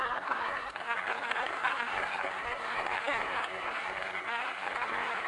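Studio audience applauding: a dense, steady clatter of many hands clapping that eases slightly after the first second or two.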